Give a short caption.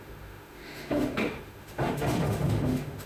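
A grey squirrel scrabbling about on a kitchen worktop and the top of a microwave among plastic bags: irregular knocks, scratches and rustles, in clusters.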